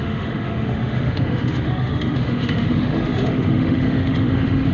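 Steady engine and road noise heard from inside a moving vehicle, a continuous low hum.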